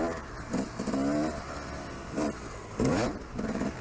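Motocross dirt bike engine revving up and dropping back several times as the rider works the throttle around the track.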